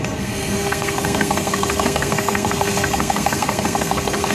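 Prismaflex CRRT machine's roller pumps running as the machine automatically loads the tubing set into its pumps: a steady motor whine with rapid, even ticking, starting about half a second in.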